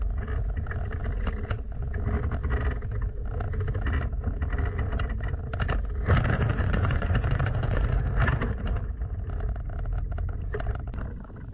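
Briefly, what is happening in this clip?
Wind buffeting the microphone of a camera mounted on a hang glider, a loud, steady rumble and hiss broken by many short knocks.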